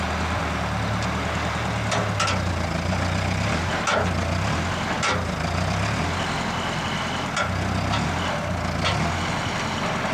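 Ford 8N tractor's four-cylinder engine running steadily under load while pulling a plow through the soil. About six sharp knocks stand out over the engine here and there.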